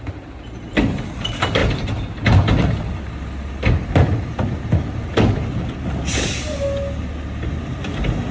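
Front-loading garbage truck with an automated carry can emptying a wheeled trash cart: a run of loud knocks and bangs as the cart is lifted and shaken out over the engine's steady running. A short air hiss comes about five and a half seconds in, then the engine revs up near the end.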